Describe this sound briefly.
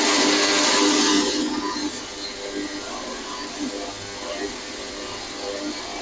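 A 240-watt, 40 kHz ultrasonic cleaner switched on and running on its heated cleaning fluid.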